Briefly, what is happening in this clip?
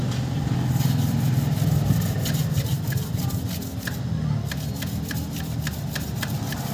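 Thin wire rod rasping and clicking against the metal tubes of a radiator core as it is jabbed in and out to clear clogged passages, in quick uneven strokes. A steady low rumble runs underneath.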